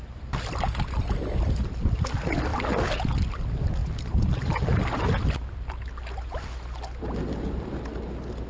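Noise of a sit-on-top fishing kayak being handled at the shore: scraping and shuffling for about five seconds from half a second in, then quieter handling noise.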